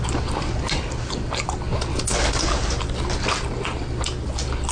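Close-miked chewing of a sloppy joe and potato chips: wet mouth clicks with a few crunches, the loudest about two and a half and three and a half seconds in.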